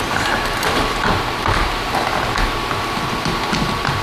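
Scattered light plastic clicks and taps, about seven over four seconds, from hands working wiring connectors into the under-hood fuse and relay box of a 2009 Kia Sportage.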